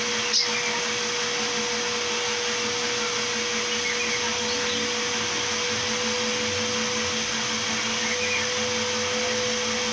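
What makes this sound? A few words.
blender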